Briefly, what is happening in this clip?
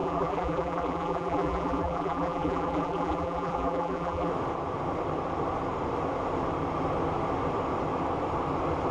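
Steady in-flight cockpit noise of a Cessna Citation Encore twin-engine business jet: an even, unchanging rush of airflow and engine noise.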